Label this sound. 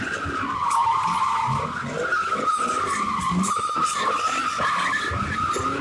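tire squeal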